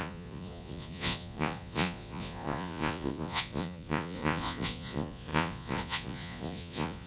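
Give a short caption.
Kitchen knife chopping an onion on a wooden cutting board.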